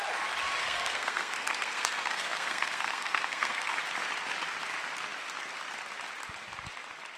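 Audience applauding, a dense steady clapping that slowly dies away over the last few seconds.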